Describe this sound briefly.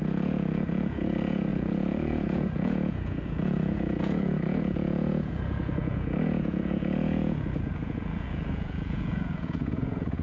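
Dirt bike engine running under load on a rough trail, its pitch rising and falling repeatedly with the throttle. Scattered knocks and clatter come from the bike.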